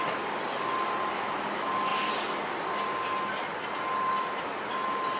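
Steady vehicle noise with a repeating high beep about once a second and a short hiss about one and a half seconds in.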